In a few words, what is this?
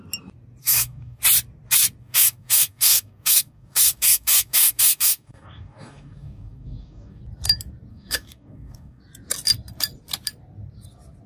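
spray can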